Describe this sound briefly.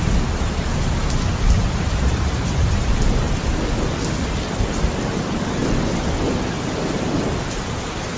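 Steady rain with low rolling thunder.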